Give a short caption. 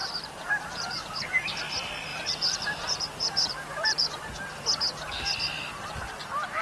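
Waterfowl calling on a marsh: honking calls.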